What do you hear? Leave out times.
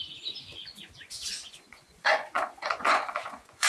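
Small birds chirping and trilling faintly.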